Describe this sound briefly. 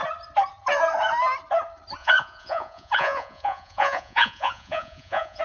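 A pack of beagles baying on a rabbit's trail: short, high yelps coming quickly, several dogs overlapping.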